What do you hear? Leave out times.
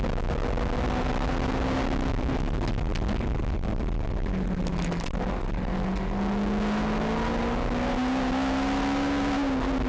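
Lotus sports car engine heard from inside the open cockpit, driven hard on a racing circuit. Its pitch slowly rises and falls with the revs.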